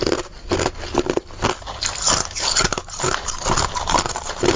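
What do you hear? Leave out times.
Chunks of ice being bitten and chewed.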